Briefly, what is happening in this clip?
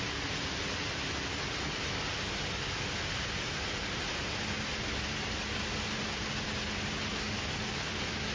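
Cabin running noise of a Sydney Trains K-set double-deck electric train on the move: a steady rumble of wheels on track.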